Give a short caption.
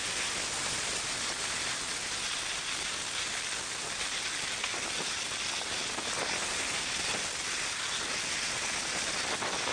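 Shake 'n Bake-coated brook trout fillets frying in a cast-iron skillet on a camp stove: a steady, dense sizzle of hot fat.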